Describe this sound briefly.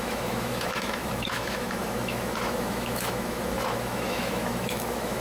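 A person chewing and biting into crisp fried fast food close to the microphone: scattered sharp crunches and clicks.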